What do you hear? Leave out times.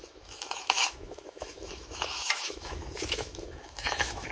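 Irregular scraping, crackling and clicking of building materials being handled and cut.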